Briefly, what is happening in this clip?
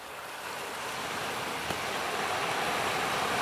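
Ocean surf.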